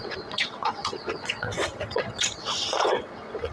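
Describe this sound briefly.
Close-up eating sounds of a person chewing pork trotter and rice by hand: wet smacking and sharp clicks of lips and mouth.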